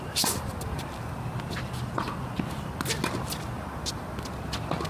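Tennis ball being struck by rackets and bouncing during a rally: four sharp pops roughly one to two seconds apart, the loudest a little after three seconds in, with fainter ticks between.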